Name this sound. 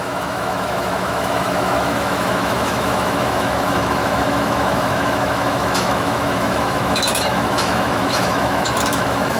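machine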